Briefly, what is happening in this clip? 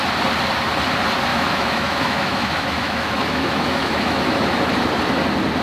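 Flash flood bore arriving in a dry sandy channel.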